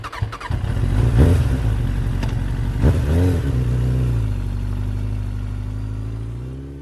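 Bajaj Dominar motorcycle engine running on the move, its pitch rising and falling with the throttle. It then steadies and fades, and cuts off abruptly near the end.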